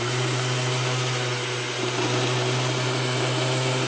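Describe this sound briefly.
Oster countertop blender motor running steadily as it blends a smoothie.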